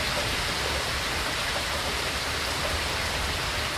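Steady rain falling from Hurricane Florence: an even hiss of many drops.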